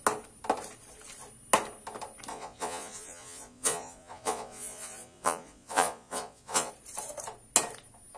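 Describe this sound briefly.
Metal slotted spoon stirring a thick gravy in a stainless steel kadai, scraping the pan and clinking against its sides in about a dozen irregular knocks.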